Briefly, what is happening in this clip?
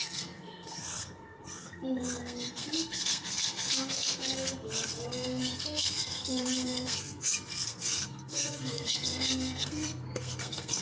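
Wire whisk scraping fast around a pan, beating gram flour, yogurt and water into a thick batter: quick rhythmic rasping strokes, pausing briefly a few times.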